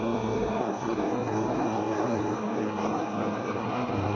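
Aircraft flying overhead: a loud, steady rush of engine noise with a faint high whine running through it.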